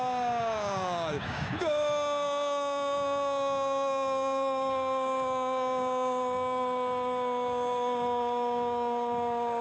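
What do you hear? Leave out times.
A Spanish-language football commentator's long drawn-out goal cry, 'gol' sung out on one held note.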